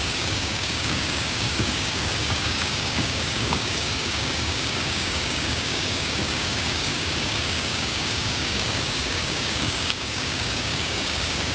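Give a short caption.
Hard rain falling steadily as an even hiss, with a few sharper drop hits here and there.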